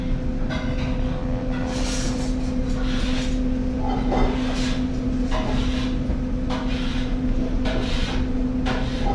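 Food frying in a pan, sizzling in irregular hissy surges over a steady low machine hum.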